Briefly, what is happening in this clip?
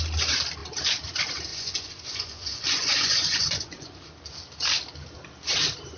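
Mustard oil heating in an open aluminium pressure cooker, faintly crackling and hissing in short irregular spurts.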